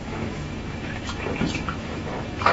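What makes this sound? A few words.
eating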